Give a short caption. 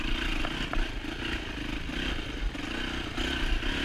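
2007 Yamaha YZ450F dirt bike's four-stroke single-cylinder engine running as it is ridden, its revs rising and falling continually.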